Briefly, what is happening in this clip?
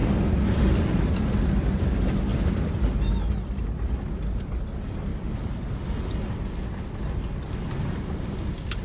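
Dust storm heard from inside a vehicle: wind buffeting the car and sand and grit pelting the windscreen and body.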